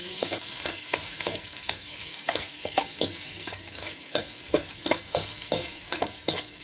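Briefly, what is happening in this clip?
Chopped garlic sizzling in a metal wok, stirred with a metal spatula that scrapes and clinks against the pan in quick runs of strokes.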